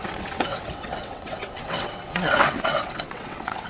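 Hand tools scraping and scratching dry soil and stone, with scattered small clicks and knocks. There is a louder stretch of scraping about two and a half seconds in.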